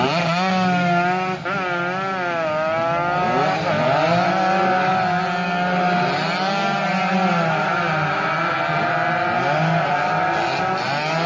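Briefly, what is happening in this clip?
Several two-stroke underbone racing motorcycles at high revs, their overlapping whines rising and falling with throttle and gear changes as they pass.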